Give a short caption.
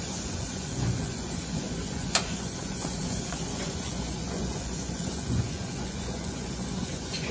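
Steady hiss and sizzle from a hot grill with food on the grates.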